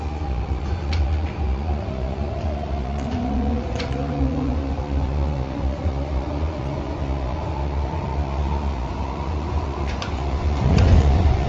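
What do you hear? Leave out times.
Adtranz-CAF electric multiple unit accelerating, its traction motors giving a whine of several tones that climbs steadily in pitch.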